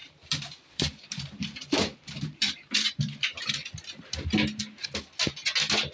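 Irregular scratching, tapping and clicking of a cat's paws and claws on a laminate floor as it rolls on its side and scrambles to its feet.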